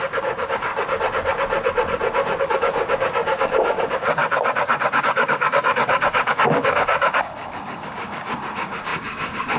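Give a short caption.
Fresh coconut flesh being grated on a metal box grater into a stainless steel bowl: rapid, even scraping strokes.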